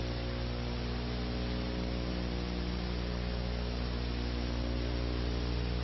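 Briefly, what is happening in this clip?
Steady electrical mains hum with a ladder of overtones, some slowly swelling and fading, over a constant hiss: the noise of a blank stretch of recording with no programme sound.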